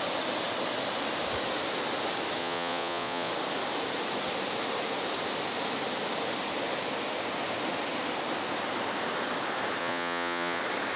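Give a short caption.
Rapids of the Una river rushing steadily.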